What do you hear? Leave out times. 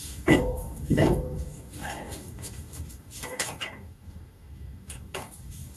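Metal knocks and clinks as a new brake rotor is worked onto the wheel hub with a screwdriver.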